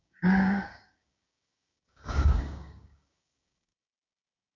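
A man's short voiced murmur, then a sigh: a breath out, heard close on his clip-on microphone.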